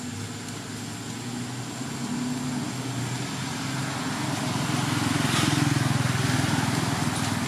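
A motor vehicle's engine humming as it passes, growing louder to a peak about two-thirds of the way through and then starting to fade.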